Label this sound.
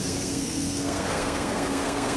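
jet ski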